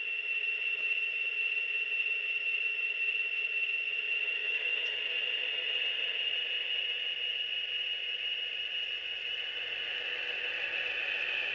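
HO-scale model diesel locomotive's QSI Quantum sound decoder playing EMD GP40-2 diesel engine sound through the model's small speaker as the locomotive pulls away, with a steady high tone over a tinny rattle. A horn sound cuts off right at the start.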